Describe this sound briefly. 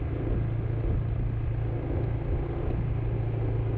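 Motor scooter engine running at a steady cruise, with a constant low hum and road and wind rush on the onboard camera. Four brief swells of rushing noise come through along the way.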